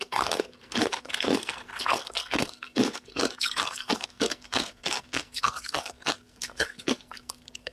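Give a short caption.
Hard ice chunks coated in green powder being bitten and chewed close to a lapel microphone: rapid, steady crunching that goes on with hardly a pause.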